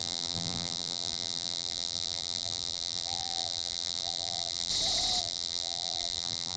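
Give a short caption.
Steady, loud shrill chorus of insects.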